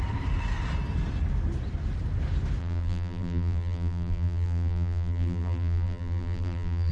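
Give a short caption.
Loaded open-top freight wagons rolling past on the track: a steady heavy rumble of wheels on rail.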